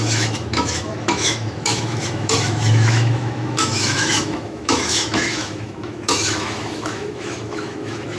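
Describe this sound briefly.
A metal spatula stirring and scraping a wet chicken curry around a metal kadai, with irregular clinks and scrapes of metal on metal.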